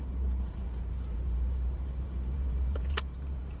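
Steady low rumble of a car heard from inside the cabin, with one sharp click about three seconds in.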